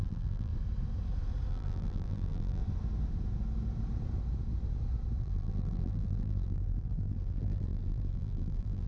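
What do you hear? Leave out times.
BMW F700GS motorcycle under way: its parallel-twin engine running steadily, mixed with wind and road noise on the handlebar-mounted camera.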